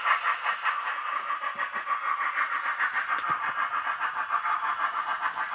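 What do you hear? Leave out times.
Steam-chuff sound of a Roco HO model of the Royal Bavarian S 3/6 steam locomotive.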